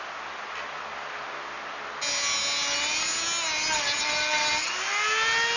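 Handheld rotary tool with a small abrasive cut-off wheel cutting through the rubber of an old go-kart tire on its rim. Its high motor whine starts about two seconds in, and the pitch wanders up and down as it cuts.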